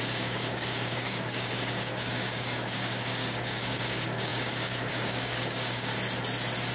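Aerosol spray can of John Deere Blitz Black paint hissing steadily in back-and-forth passes, with a brief break about every three-quarters of a second, laying a light first coat.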